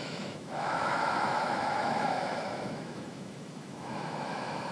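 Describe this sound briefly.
A woman breathing slowly and deeply while holding a yoga pose.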